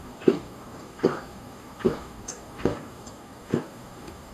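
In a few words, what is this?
gulping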